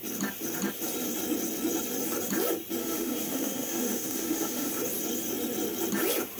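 Vevor 28-inch commercial vinyl cutter's carriage and stepper motors whirring in short, quickly changing runs as it traces an intricate graphic on paper, with occasional clicks of the tool head.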